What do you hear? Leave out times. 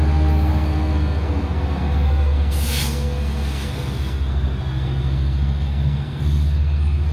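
Diesel engine of a Metrolink EMD F125 locomotive pulling its train away, a steady low drone that eases slightly as it recedes.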